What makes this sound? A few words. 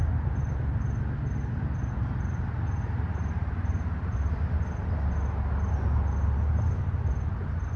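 insect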